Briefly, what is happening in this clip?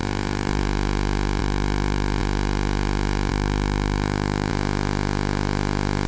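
Steady electrical hum and hiss with a few faint clicks.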